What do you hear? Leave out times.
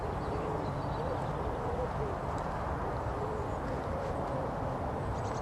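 Outdoor countryside ambience: a steady low rumble of wind or distant background noise.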